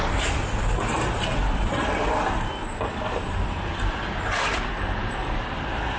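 City street traffic on a wet road: a steady low rumble of passing vehicles, with a short hiss about four and a half seconds in.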